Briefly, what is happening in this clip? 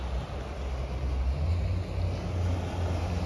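Small motorboat's engine running as the boat passes on the water.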